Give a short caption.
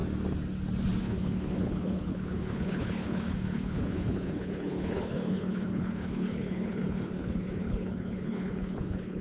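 Jetboat running on the river: a steady pitched hum from its Berkeley jet drive and engine over the rush of water and wind.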